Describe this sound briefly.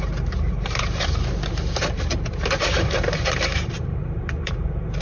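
Brown paper gift bag rustling and a packet of mixed nuts crinkling as hands open the bag, dig among the snack boxes and pull the pouch out. Under it runs a steady low hum of the car cabin.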